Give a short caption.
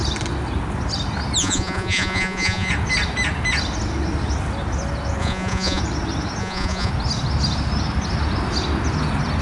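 Small birds chirping over and over.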